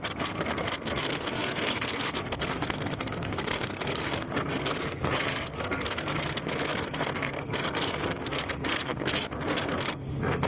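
Superdong high-speed ferry under way: a steady engine drone and rushing noise, with wind buffeting the microphone in gusts.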